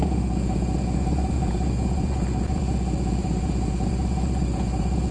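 A steady low mechanical rumble with a faint high hum over it, cutting off abruptly at the end as the recording stops.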